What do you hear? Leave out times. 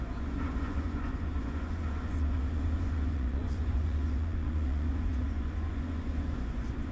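Passenger ferry's engines running with a steady low hum, heard on board during the crossing.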